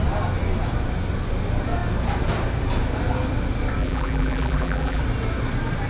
Walking in the night market, Traffic sound
18 November, 17:20